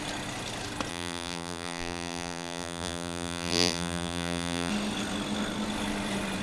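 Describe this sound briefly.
Custom electric bike under way on a dirt path: a steady motor whine over a constant rumble of tyre and riding noise.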